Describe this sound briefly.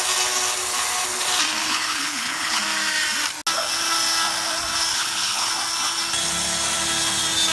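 Handheld electric rotary tool running at high speed with a steady whine, its fine bit grinding into hardened cement as a statue is carved.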